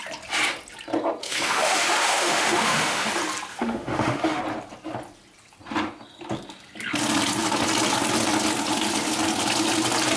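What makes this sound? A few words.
water tap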